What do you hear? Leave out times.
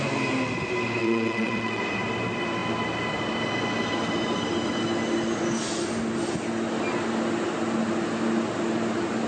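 Queensland Rail NGR electric commuter train braking to a stop.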